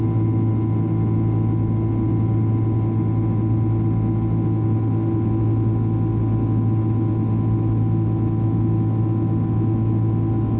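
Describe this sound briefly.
Boeing 767's turbofan engines running steadily at climb power just after takeoff, heard inside the cabin by the wing: an even drone with a few held tones over a low rumble and rushing air.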